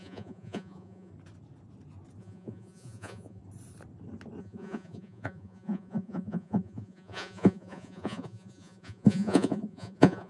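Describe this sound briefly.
Wooden battens set into right-angle corner clamps on a wooden workbench: scattered clicks and knocks of wood against the clamp jaws and the tabletop, with a few sharper knocks along the way.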